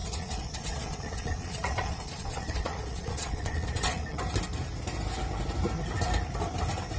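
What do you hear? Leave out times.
Loaded bullock cart rolling on an asphalt road: its wooden, metal-rimmed wheels and frame rattle in a steady run of clinks and knocks.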